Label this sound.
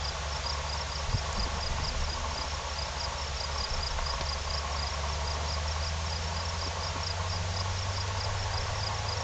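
aircraft engine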